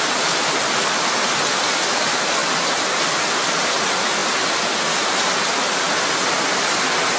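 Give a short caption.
Heavy typhoon rain pouring down steadily, an even, unbroken hiss.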